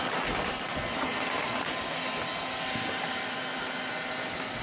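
Handheld electric heat gun running, its fan blowing with a steady whoosh and a faint hum. A few light clicks and knocks from handling in the first two seconds.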